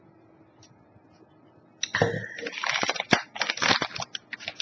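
Plastic chip bag being handled: a burst of loud crinkling and crackling starts suddenly about two seconds in and lasts about three seconds.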